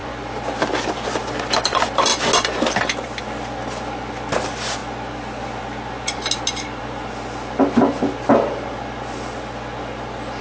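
Steel micrometers and hand tools being handled and set down on a paper-towel-covered bench: two clusters of clinks and knocks, a few single taps between them, and a brief run of light ticks about six seconds in. A steady hum runs underneath.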